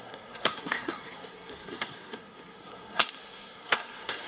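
Badminton rally: rackets striking the shuttlecock in sharp cracks roughly a second apart, over a low hum of arena background.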